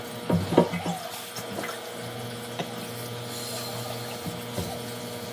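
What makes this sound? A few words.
handling noise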